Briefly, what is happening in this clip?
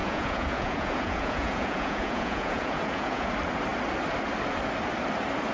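Fast, shallow river rushing over rocks in rapids: a steady wash of whitewater noise.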